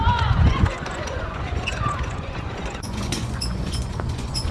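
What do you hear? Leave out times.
Footsteps and a wheeled shopping trolley rolling over a paved path.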